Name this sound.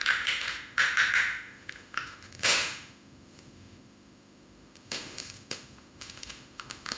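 eyeshadow scraping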